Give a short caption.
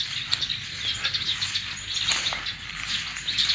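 Small birds chirping and calling outdoors over a steady outdoor hiss.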